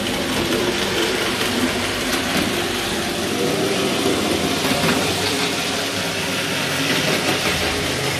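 N-scale model train, a diesel locomotive pulling freight wagons, running along the track: a faint, steady hum of its small electric motor with wheel noise over the rails.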